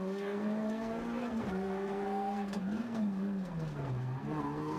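Peugeot 106 rally car's engine heard from inside the cabin, pulling hard under load with a gear change about one and a half seconds in. The revs climb again, fall away around four seconds in and pick straight back up.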